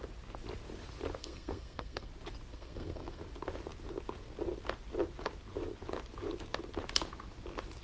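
Fingers pressing wires and the padded fabric liner into a motorcycle helmet's seam: faint, irregular small clicks and crackles of plastic and fabric, with soft rubbing from about two and a half seconds in.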